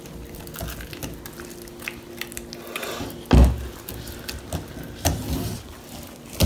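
Soft handling noises of sticky slime and a spaghetti squash half being worked on a table, with scattered small clicks. A dull thump about halfway through, and a smaller one near the end.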